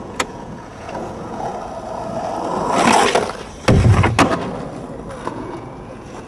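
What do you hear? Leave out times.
Skateboard wheels rolling in over pavement, growing louder.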